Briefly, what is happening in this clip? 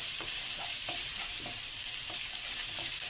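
Sliced onions sizzling in hot oil in a metal kadai.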